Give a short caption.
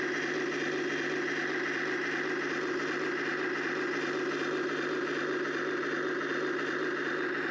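Radio-controlled model tank running.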